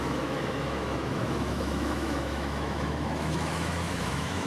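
Car engine running steadily, with a low hum under a constant hiss.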